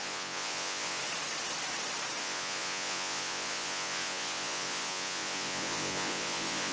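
Fast muddy floodwater rushing over rocks, a steady loud wash of noise. Near the end a 4x4's engine comes up under it as the vehicle works through the water.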